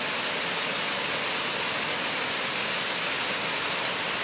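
A steady, even rushing noise with no distinct clicks, pops or other events.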